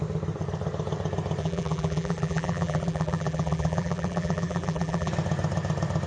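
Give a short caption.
2009 Kawasaki Vulcan 900 Custom's V-twin idling steadily, heard from about 25 feet away, through its stage 1 modified stock exhaust: the cover removed.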